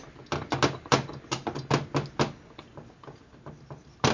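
Light metallic clicks and clinks of a gear being worked off its shaft on a Harley shovelhead four-speed transmission: a run of quick, fairly regular ticks, then two louder clacks near the end, over a faint steady low hum.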